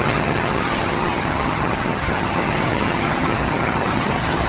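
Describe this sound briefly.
Outdoor ambience: a steady hum of distant traffic with faint, brief bird chirps now and then.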